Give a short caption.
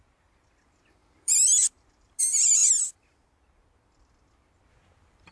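Hunter's squeaking rabbit call, made by sucking air through pursed lips to draw rabbits out of their burrows: eight short, high squeaks in three groups of two or three, with silent pauses between.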